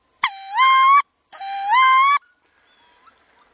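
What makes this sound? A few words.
wood duck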